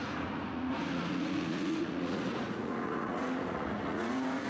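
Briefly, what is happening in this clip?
A Mitsubishi Lancer Evolution rally car's engine running hard at high revs as it drives off on gravel.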